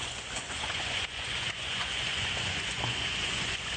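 Rain falling on forest leaves: a steady hiss with a few soft ticks.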